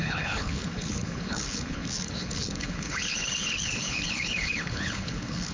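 Fishing reel and rod being handled, with a run of short mechanical clicks. About three seconds in, a high warbling tone starts, wavering quickly in pitch, and stops just before the end.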